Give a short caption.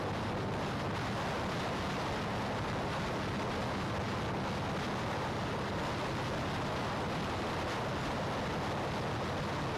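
Loud, steady wind noise on an action camera's microphone while riding at speed, with a low drone underneath.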